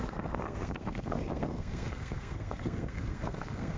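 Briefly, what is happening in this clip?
Wind rushing over the microphone of a Honda Beat scooter moving through rain.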